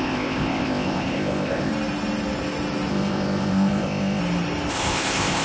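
Steady electric motor hum from a hydraulic scissor-lift platform with a built-in car turntable as the turntable rotates. A short hiss cuts in about four and a half seconds in and lasts about a second.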